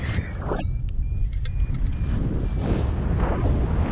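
Wind buffeting the microphone of an action camera held out from a paraglider in flight. It makes a constant low rumble with gusty surges just before a second in and again around three seconds in.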